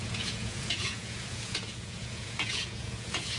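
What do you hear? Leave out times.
Ladle scraping and knocking against a wok as beef and scallions are stir-fried over high heat, with sizzling and a steady low rumble underneath. About ten sharp strokes.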